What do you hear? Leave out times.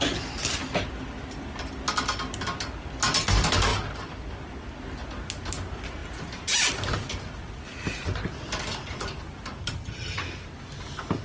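Steel wire lattice panels and nylon cable ties being handled: scattered light clicks and rattles of metal mesh.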